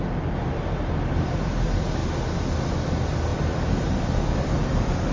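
Class 165 diesel multiple unit pulling slowly into the platform: a steady diesel engine note under the noise of the train on the rails, with a hiss that grows about a second in.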